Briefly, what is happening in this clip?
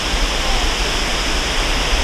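Fukiware Falls, water pouring over a rock ledge into the gorge, making a steady, even rushing noise.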